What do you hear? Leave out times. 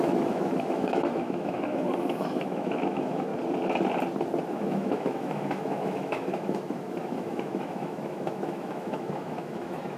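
Skateboard wheels rolling over stone paving tiles: a steady rumble with clacks as the wheels cross the tile joints.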